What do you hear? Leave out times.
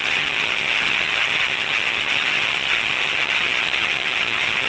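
Radio-control trainer plane's engine and propeller, recorded by a camera mounted on the plane. It makes a loud, steady buzzing hiss mixed with wind rush, and a faint engine note holds nearly level throughout.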